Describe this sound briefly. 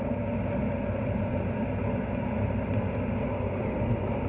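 Cubed beef frying in oil in a frying pan: a loud, steady frying noise.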